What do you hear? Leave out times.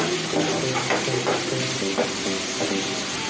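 Chopped onions and tomatoes sizzling in hot mustard oil in a nonstick frying pan. A spatula stirs and scrapes through them, clicking against the pan again and again.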